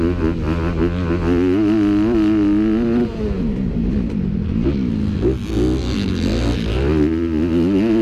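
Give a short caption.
Motocross dirt bike engines racing, revving up and down over and over as the throttle is opened and shut, with more than one bike heard at once.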